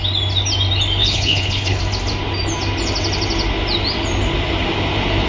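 A songbird singing quick chirps and fast trills, strongest in the first half. Beneath it runs the low steady hum of an electric rack-railway train approaching, with a hiss that grows toward the end.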